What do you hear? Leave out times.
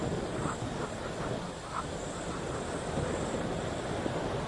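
African bush ambience.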